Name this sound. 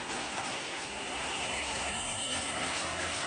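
train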